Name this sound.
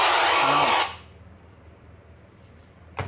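walkie-talkie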